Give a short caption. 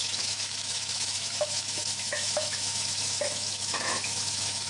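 Sliced onions sizzling in hot vegetable oil in a metal wok-style pan while a wooden spoon stirs them.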